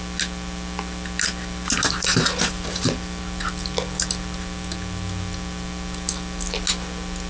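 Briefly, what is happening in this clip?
Nylon zip ties being pulled tight through their ratchet heads.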